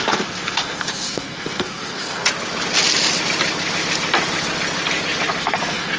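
Junk being unloaded from a car and dropped onto a rubbish pile: scattered knocks and clatters at irregular intervals, a couple with a brief ringing clink.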